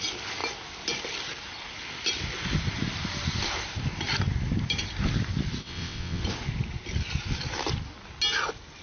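Perforated steel skimmer scraping and clinking against a metal kadhai at irregular intervals as ash gourd cubes are stirred through boiling sugar syrup, which bubbles and sizzles underneath. The stirring eases off near the end.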